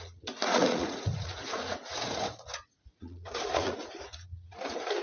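Shovel scraping and crunching through a pile of cement, sand and gravel as concrete is mixed by hand, several strokes with short pauses between.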